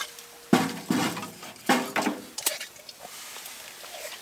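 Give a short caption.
Split kindling sticks clattering and knocking against each other and the steel wood stove as the firebox is loaded.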